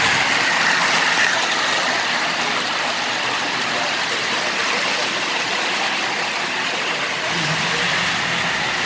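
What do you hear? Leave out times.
HO-scale model diesel locomotives running on a layout, giving a steady whirring hiss of motors and wheels on track.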